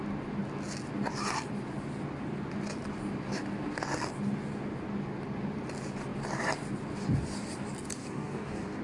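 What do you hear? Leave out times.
Embroidery thread drawn through felt with a sewing needle, passed under each chain stitch to wrap it.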